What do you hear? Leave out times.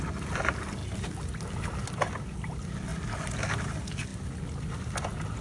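Steady low rumble of a wooden outrigger fishing boat on the water, with a few light knocks and clicks.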